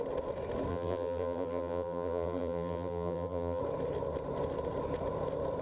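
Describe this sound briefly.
Steady rush of wind and tyre noise from a road bike riding at speed, picked up by a GoPro Hero sealed in its housing on the handlebars.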